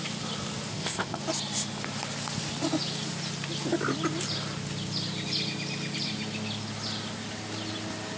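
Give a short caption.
Chickens clucking and calling in short bursts over a steady low hum, with a few scattered clicks.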